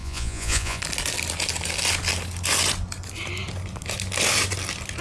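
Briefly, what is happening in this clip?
Gift wrapping paper being torn off a cardboard box and crumpled in a run of irregular rustles and rips.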